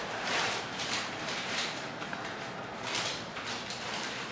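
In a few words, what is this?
paper bag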